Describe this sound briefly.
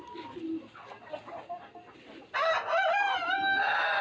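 Chickens clucking.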